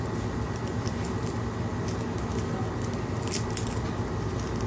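Small packaging wrapper being picked and peeled open by hand: scattered faint crinkles and clicks, the sharpest pair about three and a half seconds in, over a steady low room hum.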